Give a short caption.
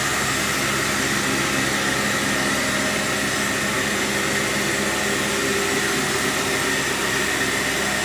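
Steady mechanical whir with a faint hum, like a fan motor running.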